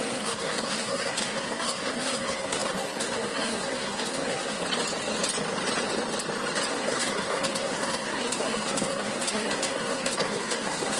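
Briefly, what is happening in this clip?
Tractor engine running steadily as it pulls a mulch film laying machine through the soil.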